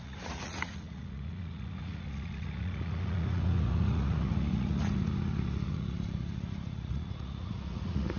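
A motor vehicle's engine running, a low steady hum that grows louder to its peak about halfway through and then slowly fades.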